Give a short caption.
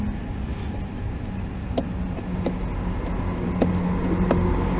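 Handling noises: scattered clicks and knocks as hands work straps, Velcro and a charging cable under a motorcycle side case, over a steady low hum.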